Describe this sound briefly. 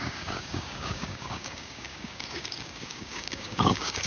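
Coarse sand and pebbles crunching and scraping in a run of short irregular clicks.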